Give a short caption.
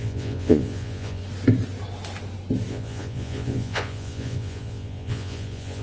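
Damp cloth rubbing and wiping over the plastic walls and shelf rails inside a refrigerator, with a few light knocks.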